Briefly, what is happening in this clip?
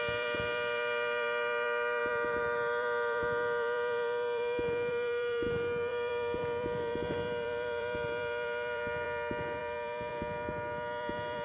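Rotating electromechanical warning siren holding a steady tone at full speed. Its loudness fades and swells slowly as the horn turns away and back.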